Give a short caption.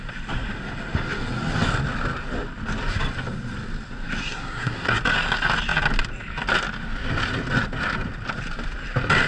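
Ice canoe moving through the icy river: water and slush splashing, with irregular knocks against the hull.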